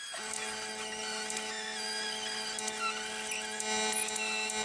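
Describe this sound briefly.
Pneumatic straight die grinder with a burr bit running at high speed, grinding the rusty frame's body mount back to clean metal for welding; its thin high whine wavers as the burr bites.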